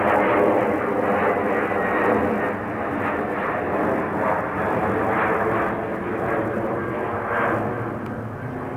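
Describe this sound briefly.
Twin-engine jet airliner passing overhead.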